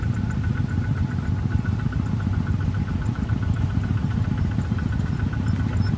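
Single-cylinder diesel engines of two-wheel walking tractors pulling trailers, running steadily with a rapid, even chugging beat.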